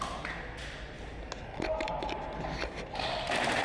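Airsoft gunfire in a large warehouse: scattered sharp cracks and taps of shots and BBs striking plywood and cardboard barriers, then a dense stretch of rapid fire near the end.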